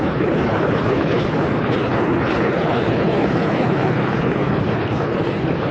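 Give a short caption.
Steady traffic and road noise while travelling along a busy city street: a continuous vehicle rumble with no distinct events.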